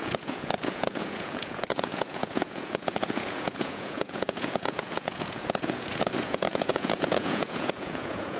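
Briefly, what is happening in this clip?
Fireworks going off in rapid succession.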